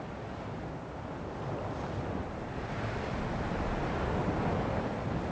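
Ocean surf breaking and washing up a sandy beach, a steady rush of waves that grows gradually louder.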